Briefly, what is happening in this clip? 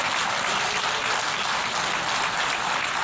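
Audience applauding.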